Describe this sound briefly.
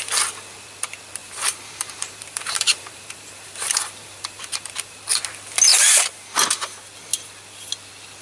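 Scattered small clicks and taps of a drill bit, a drill and a diecast toy tractor being handled over a foil-covered metal tray.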